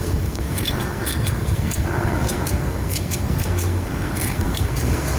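Scissors snipping through the yarn of a pom-pom, trimming it into shape: faint, short, irregular snips, a few a second.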